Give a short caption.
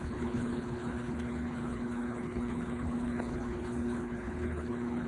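A steady mechanical hum with two held tones over a low, even noise, unchanging throughout, with a few faint ticks.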